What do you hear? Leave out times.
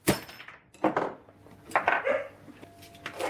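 Corded electric drill drilling out the worn, riveted pin of a door linkage held in a bench vise.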